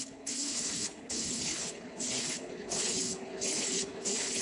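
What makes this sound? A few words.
airbrush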